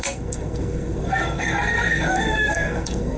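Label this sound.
rooster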